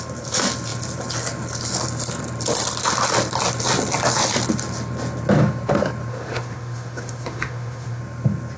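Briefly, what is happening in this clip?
Trading cards and their plastic packaging being handled: irregular rustling and crinkling in bursts, with a few sharp clicks and taps.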